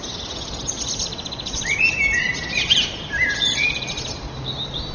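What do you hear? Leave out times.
Several small songbirds singing.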